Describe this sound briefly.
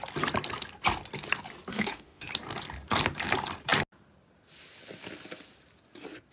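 Slime squeezed and kneaded by hand in a glass bowl, making dense, irregular crackling and popping clicks as air pockets burst.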